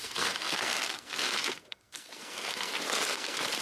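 Crumpled newspaper and packing paper crinkling and rustling as hands dig through a packed box and unwrap a china teapot. Two spells of crinkling with a short break about one and a half seconds in.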